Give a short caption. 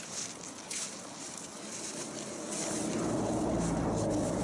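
Skis and poles scraping and crunching on snow as a skier slides down a snowy bank.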